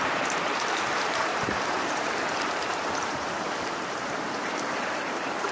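Sea water washing over the shore: a steady hiss of surf with faint tiny crackles, and one soft thump about one and a half seconds in.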